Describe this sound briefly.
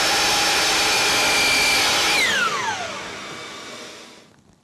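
Ridgid sliding compound miter saw running at full speed as its blade is brought down through a wooden strip, a steady high whine over cutting noise.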